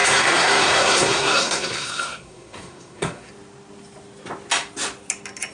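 Metal lathe with a four-jaw chuck winding down after being switched off, its running noise fading away over about two seconds. Then a few light metallic clicks and clinks as a small part is handled at the turned rod.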